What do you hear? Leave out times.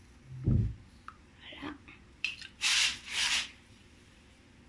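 An aerosol can of shaving foam being handled and dropped.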